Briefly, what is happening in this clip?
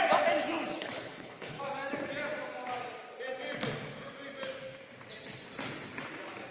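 Futsal ball being kicked and bouncing on a wooden sports-hall floor, with players' voices calling out, echoing in the large hall.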